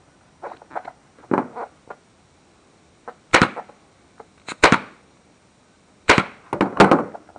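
Pneumatic upholstery stapler firing 8 mm staples through a seat cover into a plastic dirt-bike seat base: about six sharp shots, each with a short hiss of air, starting about three seconds in. Before them, quieter rustling and tapping as the cover is pulled tight by hand.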